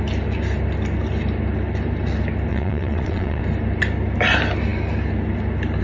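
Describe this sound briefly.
Raw sugarcane being bitten and chewed, the fibrous stalk crunching and crackling between the teeth as the juice is sucked out.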